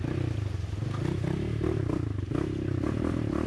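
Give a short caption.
Motorcycle engine running under changing throttle, its pitch rising and falling again and again as it is ridden.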